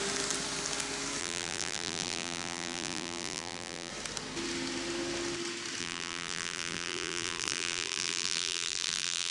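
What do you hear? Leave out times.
KATO N-gauge model of the JR Shikoku N2000 series diesel train running on TOMIX canted track: the powered car's motor whines with a slightly wavering pitch over the hiss of the wheels on the rails.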